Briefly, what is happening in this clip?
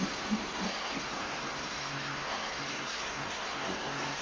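Steady, high-pitched chorus of rainforest insects, a continuous hiss without breaks.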